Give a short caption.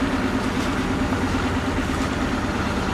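Steady mechanical drone of idling machinery, like an engine running at idle, with a fast, even throb.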